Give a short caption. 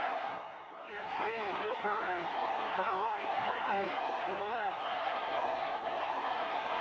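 Stadium crowd noise.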